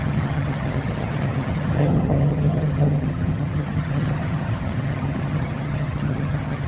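Thunder rumbling over steady rain; the deep rumble swells about two seconds in and then slowly dies away.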